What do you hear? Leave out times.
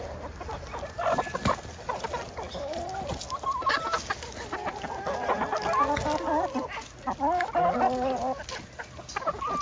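A mixed flock of backyard chickens clucking and calling.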